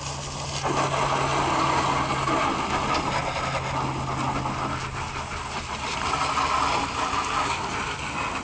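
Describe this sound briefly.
Garden hose with a pressure nozzle spraying water onto a mud-caked ATV, a steady hiss and splatter that swells and dips as the spray moves over the machine.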